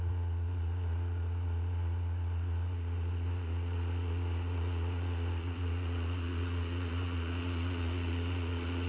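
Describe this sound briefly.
Pipistrel Virus SW light aircraft's engine and propeller at takeoff power, with heavy wind rumble on an outside-mounted camera.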